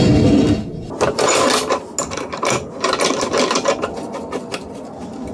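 Rusty steel flat bar clanking and scraping as it is laid onto the metal cut-off stand, followed from about two and a half seconds in by a run of quick, light clicks and rattles as the stand's threaded vise screw is wound in.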